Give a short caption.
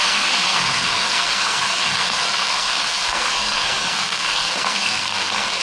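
Whole fish frying in a pan of hot oil.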